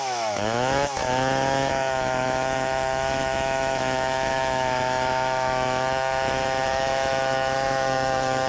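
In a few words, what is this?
chainsaw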